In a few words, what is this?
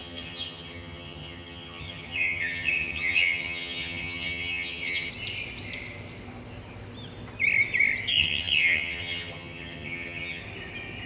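bird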